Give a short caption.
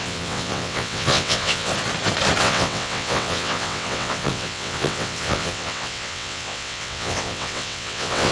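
Steady rain falling.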